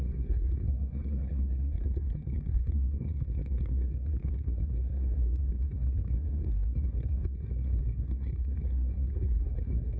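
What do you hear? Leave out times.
Steady, loud low rumble of wind buffeting the microphone of a camera riding along on a road bike.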